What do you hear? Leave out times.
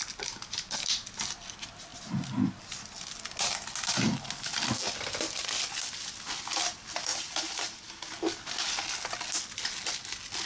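Clear plastic wrap crinkling as it is peeled and torn off the glass top of a bathroom scale, mixed with sharp clicks and taps as the scale is handled.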